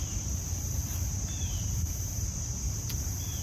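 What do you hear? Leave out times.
Crickets chirping in a steady high-pitched chorus, with a few faint short chirps and a low rumble underneath.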